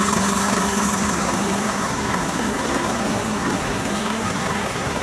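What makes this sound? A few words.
truck engine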